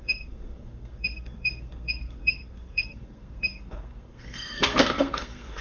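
Lockly smart safe PIN Genie keypad giving about seven short high beeps, one per key press, roughly half a second apart. Near the end comes a longer burst of mechanical noise as the safe unlocks and its lid swings open.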